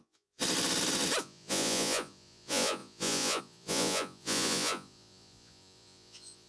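Pneumatic impact wrench hammering in short bursts, six of them over about five seconds, each ending as the air motor winds down in pitch, while it breaks loose and spins out the cylinder head bolts of a Sea-Doo Rotax 1503 engine. After the last burst only a faint steady hum remains.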